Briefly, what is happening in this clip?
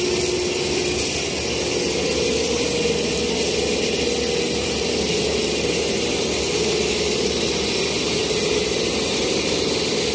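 Bubble-wrap production line running.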